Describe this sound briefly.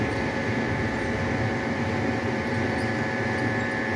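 Milling machine running steadily.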